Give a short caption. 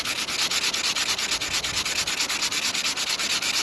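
Sandpaper rubbed by hand over gel coat repair patches on a fibreglass boat hull, in fast, continuous scrubbing strokes, smoothing the filled spots flush.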